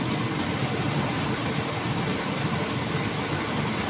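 Sliced red onions sizzling steadily in hot oil in a frying pan, stirred with a wooden spatula as they brown.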